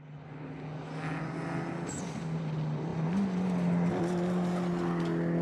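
Rally car engine running hard at high, steady revs, fading in at the start and stepping up slightly in pitch about three seconds in.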